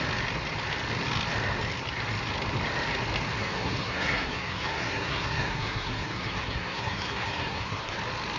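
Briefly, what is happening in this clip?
Steady rush of wind noise on a camera moving at cycling speed with a track bike.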